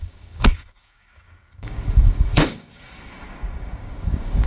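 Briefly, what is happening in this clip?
Three shots from a .243 Winchester deer rifle, each a single sharp crack.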